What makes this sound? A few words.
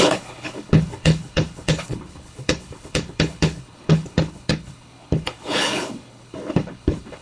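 rubber stamp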